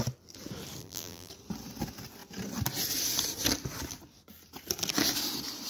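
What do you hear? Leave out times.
A taped cardboard parcel being opened by hand: scattered scratches and knocks on the cardboard.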